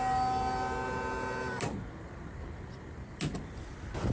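Small electric bilge pump motor humming steadily while being tested on new wiring, then stopping with a click just under two seconds in; a second click follows about a second and a half later.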